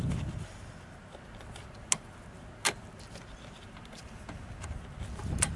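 Pliers working the fuel-line clamp on a lawn mower's carburettor: a few sharp metallic clicks, about one and a half seconds in and again a second later, over a low rumble that swells at the start and near the end.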